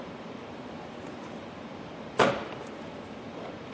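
One sharp plastic snap about two and a half seconds in, with a faint click near the start: the steering column's plastic trim cover being pressed back into place.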